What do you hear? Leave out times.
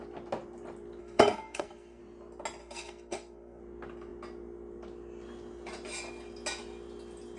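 Small stainless-steel toy pots clinking and knocking against each other and the plastic toy sink as they are washed.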